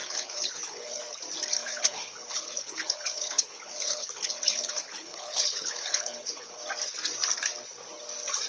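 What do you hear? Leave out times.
Electrolux LT13B 13 kg top-loading washing machine agitating a load of cushion covers in soapy water: steady splashing and churning of water over a motor hum that pulses in a steady back-and-forth rhythm as the agitator reverses.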